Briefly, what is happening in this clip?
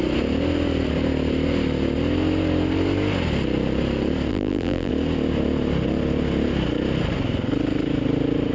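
Off-road dirt-bike engine heard through a helmet-mounted camera, its revs rising and falling constantly as it is ridden over rough trail.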